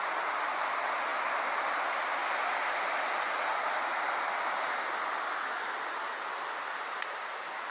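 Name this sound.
creek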